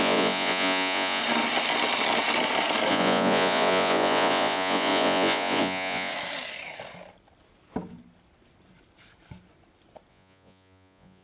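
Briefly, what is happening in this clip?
A power tool runs under load on wood for a long stretch.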